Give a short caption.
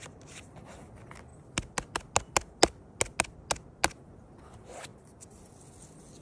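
Hands cleaning a freshly dug porcini (king bolete): rustling handling noise with repeated quick runs of sharp scratching clicks as soil and duff are scraped off the stem.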